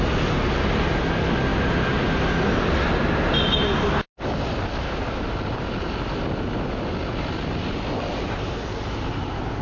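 Steady rushing noise of a motorcycle under way, with engine, tyre and wind noise blended together. It drops out abruptly for a split second about four seconds in.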